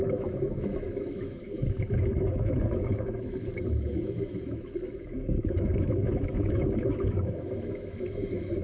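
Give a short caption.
Scuba diver breathing through a regulator, heard underwater.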